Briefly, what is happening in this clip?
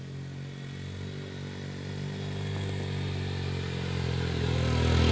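Motorcycle engine approaching, growing steadily louder as the bike comes closer.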